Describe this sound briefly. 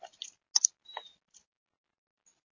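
Gray squirrels rummaging in a bucket of acorns and gnawing on them, close to the microphone. Irregular crunches and clicks of shells and nuts come in a few short clusters.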